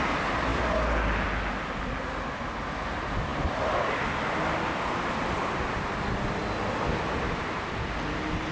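Steady road traffic noise from cars driving along a city street, with an engine's note rising near the end as a vehicle speeds up.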